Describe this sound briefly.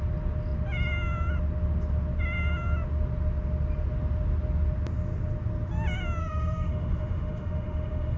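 A wary stray cat meowing repeatedly.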